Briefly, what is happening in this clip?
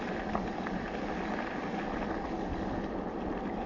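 Haibike electric mountain bike ridden along a gravel forest track: tyres rumbling over the gravel and a steady hum from the drive.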